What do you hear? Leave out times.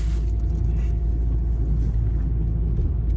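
Steady low rumble of a car's engine and tyres on the road, heard from inside the cabin while driving.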